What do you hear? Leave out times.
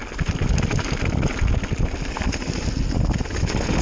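Mountain bike riding fast down a rough dirt and rock trail: tyres rolling and crunching over the ground, the bike rattling and knocking over bumps, with wind rushing over the microphone.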